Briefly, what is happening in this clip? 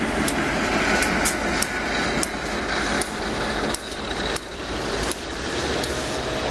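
Diesel locomotive hauling a grain train of covered hopper cars across a wooden trestle.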